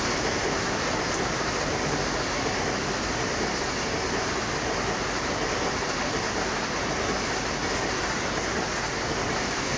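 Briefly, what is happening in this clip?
CRH1B high-speed electric multiple unit passing close by, its wheels on the rails and its rush of air making a loud, steady rushing noise.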